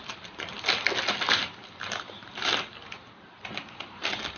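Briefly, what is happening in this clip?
Soft, irregular clicks and rustling from hands handling thin craft punch-out sheets and a strip of small plastic paint pots.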